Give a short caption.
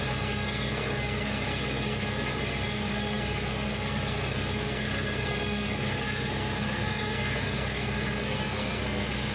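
Tractor engine running at a steady speed, driving a New Holland round baler through its PTO shaft as the baler picks up hay.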